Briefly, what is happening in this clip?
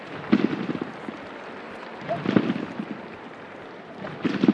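Two side-by-side competition trampolines taking a synchronized pair's landings.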